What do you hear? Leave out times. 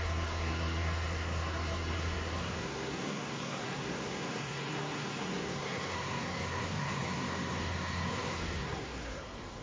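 Car engine running just after starting, held at a raised idle whose speed shifts up and down in steps several times.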